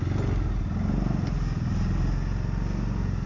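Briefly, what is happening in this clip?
Segway Snarler ATV engine running steadily under load as it pushes heavy snow with a front plow blade, with a few knocks and clatter from the plow.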